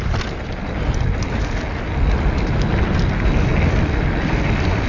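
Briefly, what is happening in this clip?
Wind buffeting the microphone of a moving action camera, mixed with rattles and knocks.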